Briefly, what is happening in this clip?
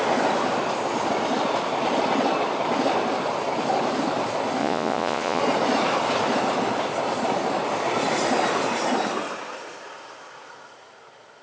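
Container wagons of a freight train rolling past close by, a loud steady rattle of wheels on rails.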